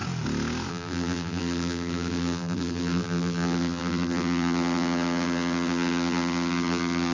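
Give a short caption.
Small dirt bike engine revving up and down over and over.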